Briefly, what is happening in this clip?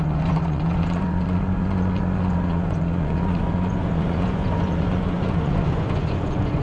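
Off-road vehicle's engine running with a steady drone while driving over a bumpy dirt trail, with scattered knocks and rattles from the bumps.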